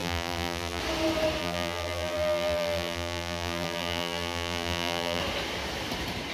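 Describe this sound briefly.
Southern Class 377 Electrostar electric multiple unit running past along the platform: a steady rush of wheels on rail with a faint motor whine that slowly falls in pitch.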